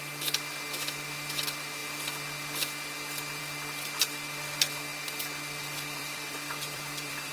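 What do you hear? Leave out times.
Chef's knife chopping jalapeño and red onion on a plastic cutting board.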